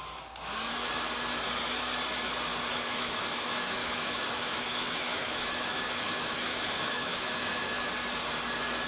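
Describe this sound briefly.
Handheld hair dryer blowing steadily over chalk paste on a silk-screen transfer, with a motor hum and a thin whine.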